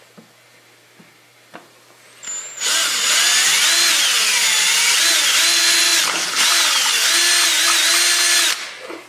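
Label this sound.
power drill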